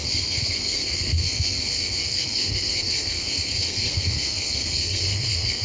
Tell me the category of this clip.
Soundscapes > Nature